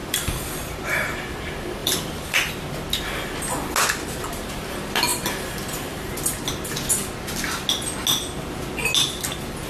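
Scattered sharp clicks and clinks of tableware handled while two people eat and drink a light snack, about two a second at irregular spacing.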